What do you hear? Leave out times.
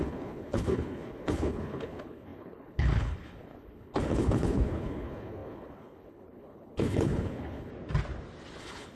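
Fireworks display: aerial shells bursting in a rapid series of sharp bangs, each trailing off in a fading crackle.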